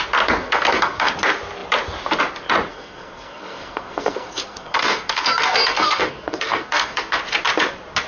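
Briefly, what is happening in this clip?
Rapid clattering and tapping of hard plastic, with a few faint high squeaks: a Zhu Zhu Pets robot hamster toy scurrying around inside a plastic laundry basket.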